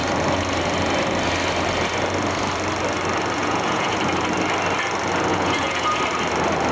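Scrap metal being fed to a shredder: continuous crunching and clattering of metal pieces over a steady low machinery drone.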